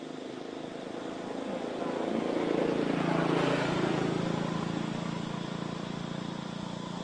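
A motor vehicle passing by: engine noise swells to a peak about halfway through, then fades, and cuts off abruptly near the end.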